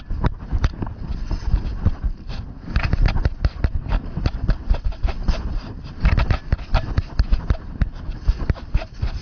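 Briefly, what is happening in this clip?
Skis scraping and chattering over snow on a descent, with many sharp clicks and crackles, over a low rumble of wind on the microphone.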